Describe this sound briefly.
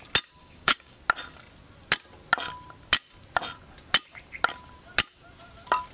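Metal cooking utensil clinking against a pan.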